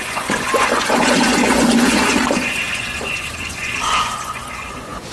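Restroom toilet flushing: a rush of water starting about half a second in, settling into a quieter steady hiss that dies away near the end.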